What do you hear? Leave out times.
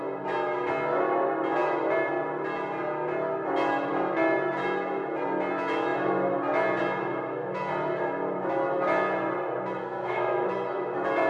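The Domtoren's full peal: all its large bronze swinging bells, rung by hand, striking together in a dense, unbroken stream of overlapping strokes, with each bell's hum ringing on under the next strikes. It is heard loud and close from inside the bell chamber.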